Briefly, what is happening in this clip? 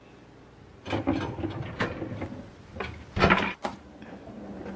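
Kitchen drawers sliding open and shut on their runners, with metal pots, pans and lids knocking and clinking as they are handled. There are many separate sharp knocks.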